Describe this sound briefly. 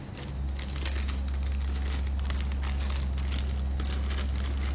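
Clear plastic zip bag of pump seals crinkling as it is opened and the rubber and brass seal rings are shaken out, with light clicks as they drop onto the cloth.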